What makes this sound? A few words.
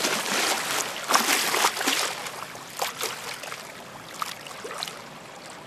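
river water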